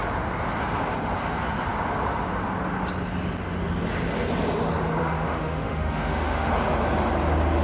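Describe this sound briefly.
Outdoor ambient noise.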